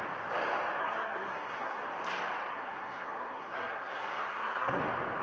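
Steady road and wind noise of a moving car, with a low thump about four and a half seconds in.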